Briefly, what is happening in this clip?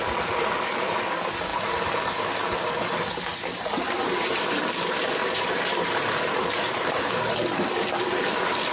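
Water being scooped from a plastic bucket and poured over a dog, splashing onto its coat and the wet concrete, with a steady run of water and a few brief knocks.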